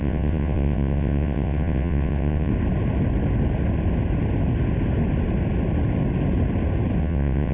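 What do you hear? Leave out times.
Steady low rumble of a car on the move: road, wind and engine noise that holds an even level throughout.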